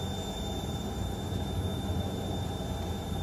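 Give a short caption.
Steady roar of jet engines heard from inside an aircraft cabin.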